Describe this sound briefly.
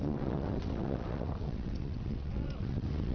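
Strong wind buffeting the microphone over a steady rush of surf, with a few brief high-pitched rasping bursts.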